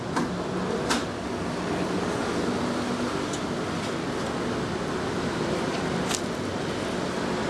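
Steady road traffic noise with engines running, and a few brief sharp clicks.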